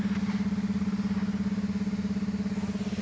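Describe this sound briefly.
A heavy engine runs steadily at idle.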